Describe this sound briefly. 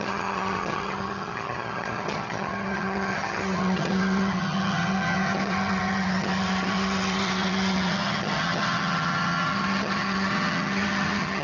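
Toyota Starlet's engine held at high, steady revs during a smoky burnout, its tyres spinning on the spot. Sharp cracks and pops break into the engine note at irregular intervals.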